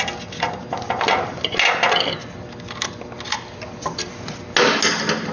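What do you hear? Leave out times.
Socket wrench and small metal hardware clicking and clattering on a motorcycle battery terminal bolt.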